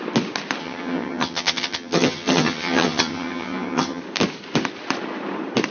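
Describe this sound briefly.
Fireworks going off.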